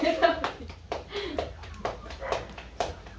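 Hands patting corn masa into tortillas, a run of short sharp slaps at irregular intervals, about two a second.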